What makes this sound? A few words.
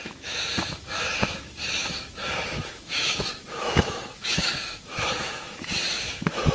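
breathing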